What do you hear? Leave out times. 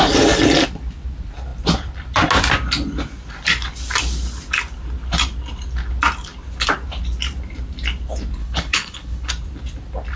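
A person eating kimchi-jjigae with ramen noodles.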